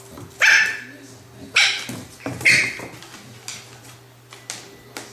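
Boston Terrier puppy barking: three sharp, high barks about a second apart, then a few faint yaps.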